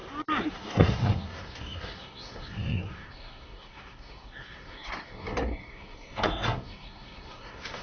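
A few dull thumps and knocks, with birds chirping.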